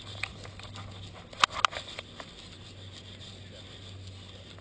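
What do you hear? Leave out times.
Handling noise from a camera strapped to a walking dog's harness.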